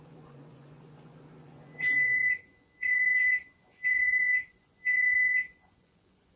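Microwave oven running with a faint hum that cuts off about one and a half seconds in, then sounding its end-of-cycle signal: four high beeps of about half a second each, roughly one a second, marking that the heating is done.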